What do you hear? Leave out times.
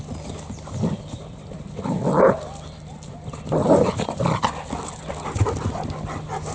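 Dogs vocalizing during rough play.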